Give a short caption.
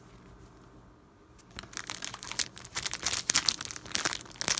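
Stiff paper journal cards handled and flipped, giving scattered soft clicks and rustles.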